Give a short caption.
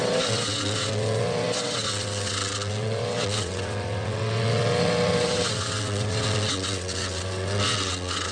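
Backpack brush cutter's small petrol engine running at high revs as its blade cuts through grass and vines.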